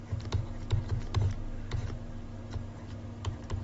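Irregular light taps and clicks of a stylus writing on a pen tablet, over a steady low electrical hum.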